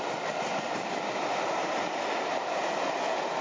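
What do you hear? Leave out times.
LNER Peppercorn A1 Pacific steam locomotive 60163 Tornado and its train of coaches passing. A hiss grows steadily louder as it approaches.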